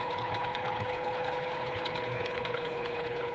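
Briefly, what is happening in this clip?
OO gauge model train running on the layout.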